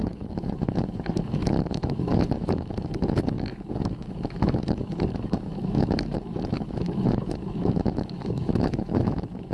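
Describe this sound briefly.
Wind buffeting and road rumble picked up by a bicycle-mounted action camera, with frequent small knocks and rattles throughout.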